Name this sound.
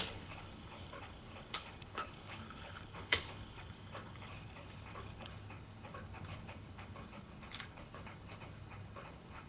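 magnifier lamp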